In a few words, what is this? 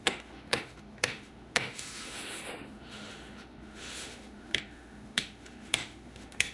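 pill organizer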